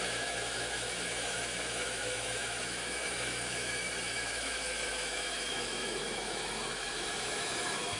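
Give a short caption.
Bench grinder running with a wire wheel, a tandem brake master cylinder held against it to scour off rust and grime.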